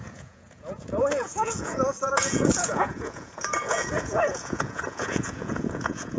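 Unintelligible raised voices and cries from a struggle as a woman is seized, with a burst of rustling and handling noise about two and a half seconds in.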